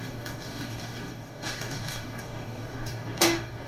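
Scissors snipping through a plastic courier bag and the bag rustling, then near the end one sharp clink with a brief ring as the metal scissors are set down on a glass tabletop.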